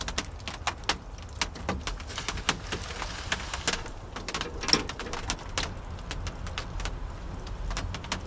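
Wet snow and drops tapping irregularly on the roof of a pickup's camper shell, several light taps a second, over a low steady rumble.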